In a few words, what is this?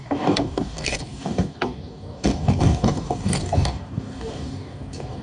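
fish handling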